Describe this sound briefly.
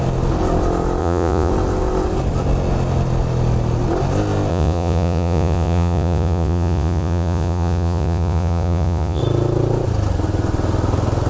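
Yamaha R15M's 155 cc single-cylinder engine running through an aftermarket Akrapovic exhaust while riding. Its pitch climbs through the gears and drops back at each shift several times.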